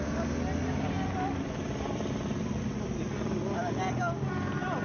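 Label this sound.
engine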